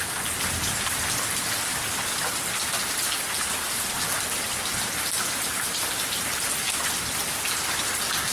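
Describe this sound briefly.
Heavy rain falling steadily, with sharp individual drops hitting.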